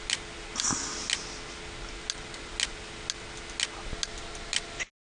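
Computer mouse button clicking about nine times at roughly half-second intervals, each a short sharp click, as points of an outline are placed one by one. The sound cuts off to complete silence about five seconds in.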